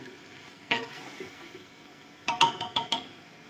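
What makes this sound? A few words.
frying food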